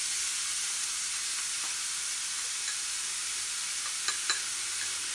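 Chopped onion, garlic and grated carrot sizzling in hot oil in a pot, a steady frying hiss as grated potato is added. Two light taps of a spoon on the bowl about four seconds in.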